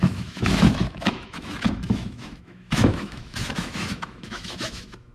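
Gear being handled on a plastic fishing kayak's deck: an irregular series of knocks and thumps with rustling between them, the loudest about a second in and again about three seconds in.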